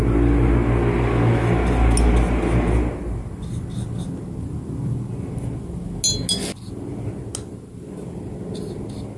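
Paintbrush rinsed in a glass water jar: a low swishing rumble for about three seconds, then a couple of sharp glass clinks about six seconds in.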